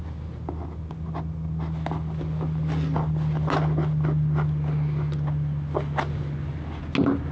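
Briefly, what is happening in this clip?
An awl pushed through faux-fur fabric and hands working the fur.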